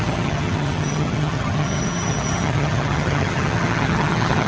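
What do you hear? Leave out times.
City street traffic.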